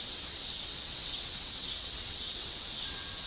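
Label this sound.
insects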